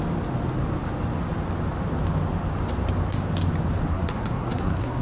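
Pet rabbit gnawing the willow twigs of its woven tent: irregular crisp clicks and crunches, sparse at first and coming thicker in the second half, over a steady low hum.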